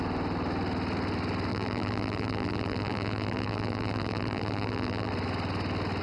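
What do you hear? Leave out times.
Engine of a 10–12 horsepower Massey Ferguson garden tractor running steadily and loud as the tractor is driven along, heard from the driver's seat.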